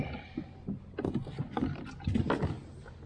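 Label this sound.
kayak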